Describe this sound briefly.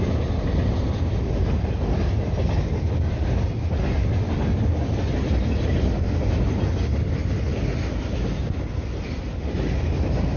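Freight train of loaded flatcars rolling past: a steady, loud rumble of steel wheels on the rails, with the clickety-clack of wheels crossing rail joints.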